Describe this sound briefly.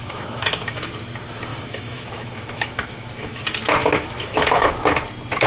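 Light plastic clicks and knocks from the drawer and disc platter of a Sony CD changer being handled and fitted back into the unit, with its motor connector plugged back into the board.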